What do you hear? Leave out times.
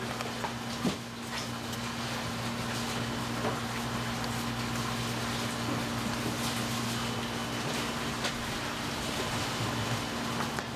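A steady electric machine hum over a constant noise bed, with a few knocks on top.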